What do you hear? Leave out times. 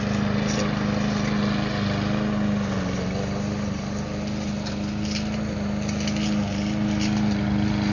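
Small petrol engines running steadily as grass is mowed: a walk-behind lawn mower and brush cutters.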